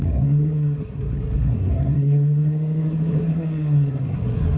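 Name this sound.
car engine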